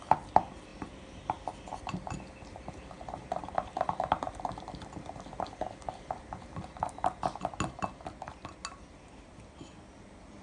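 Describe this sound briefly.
Dishes and cutlery clinking and knocking in a kitchen.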